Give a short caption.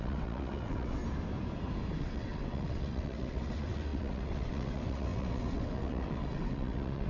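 Freight cars of a long CSX manifest train, gondolas and tank cars, rolling steadily past at a grade crossing, with the continuous rumble and clickety-clack of steel wheels over the rail joints.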